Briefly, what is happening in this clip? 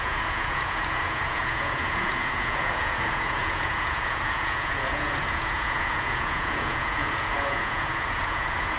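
Model freight cars rolling past on the track: a steady whirring hum of metal wheels on rail.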